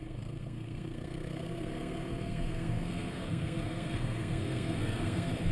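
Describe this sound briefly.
Yamaha WR250 dirt bike engine running under way.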